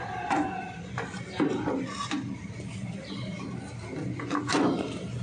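Clicks and knocks of a FANUC power supply module's control board being worked loose and pulled from its slot by hand. A few separate knocks, the loudest about four and a half seconds in, sound over a steady low hum.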